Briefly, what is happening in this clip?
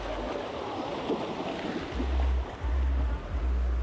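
Shallow surf washing around the wader, with gusting wind buffeting the microphone and a crowd of onlookers talking indistinctly in the background.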